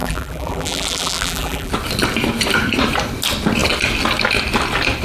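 A person chewing a soft steamed bun close to the microphone: faint, scattered small mouth clicks, with a brief soft hiss about half a second in.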